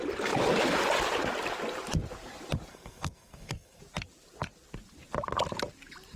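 A hand-held rock knocking on oysters growing on a boulder to crack the shells open: about eight sharp knocks, roughly two a second, starting about one and a half seconds in. A short rushing noise comes before them.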